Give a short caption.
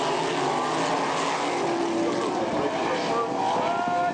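Several sprint cars' V8 engines racing around a dirt oval, running at full throttle, with several engine notes overlapping and rising and falling in pitch as the cars pass and go through the turns.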